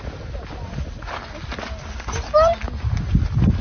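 Footsteps of people walking on sandstone slickrock, the steps heavier in the last second. A short rising vocal call, like a child's, comes about two and a half seconds in.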